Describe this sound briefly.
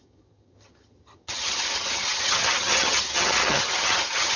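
Large green onions being trimmed with a knife and kitchen scissors: sharp snips and clicks through the stalks and leaves, with plastic bag rustling between them.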